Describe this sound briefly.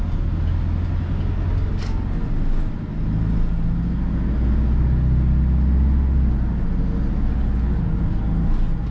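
Hino Poncho small bus's diesel engine running as the bus drives, heard from inside the cabin at the front.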